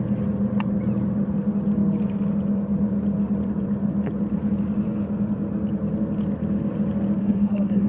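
Motorboat engine droning steadily out on the water, a low even hum with a couple of faint ticks.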